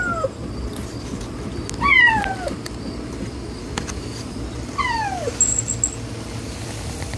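Bengal cat crying three times, each cry a short call that falls in pitch: the fearful cry of a very scared cat. A sharp click sounds about two and a half seconds in.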